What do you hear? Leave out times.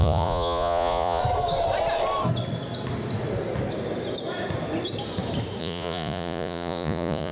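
Basketball game sound in a gym: a ball bouncing on the hardwood under players' and spectators' voices, echoing in the hall.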